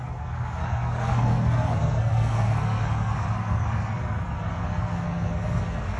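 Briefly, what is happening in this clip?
Engine of a passing vehicle.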